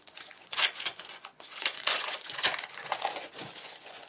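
Clear plastic packaging crinkling in irregular crackly bursts as mirrored cardboard sheets are handled and pulled out of it.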